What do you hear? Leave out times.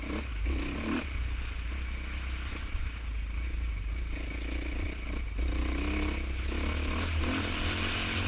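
Enduro dirt bike engine running under way on a trail, its pitch rising and falling again and again as the throttle is worked, with clatter from the bike over the rough ground.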